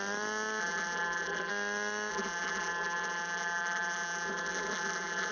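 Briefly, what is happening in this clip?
Stihl two-stroke chainsaw running at high revs while ripping lengthwise through a santol log in freehand milling.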